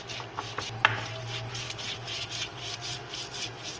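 Stone muller rubbed back and forth on a sil (flat grinding stone), crushing garlic, chillies and herbs into chutney: rhythmic gritty scraping, with a few sharp knocks of stone on stone in the first second.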